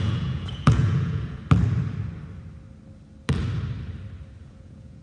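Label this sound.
basketball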